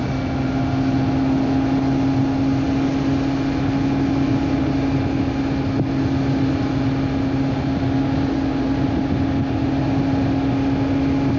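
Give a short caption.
Honda CB400 Super Four's inline-four engine running at a steady speed while the bike cruises, its engine note holding a constant pitch over a steady rush of wind and road noise.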